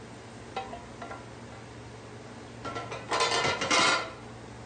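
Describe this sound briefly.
Metal utensils clinking and knocking against a large metal cooking pot: a few separate ringing clinks.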